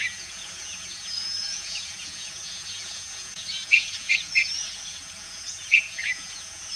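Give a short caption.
Small birds calling in a regular repeating pattern.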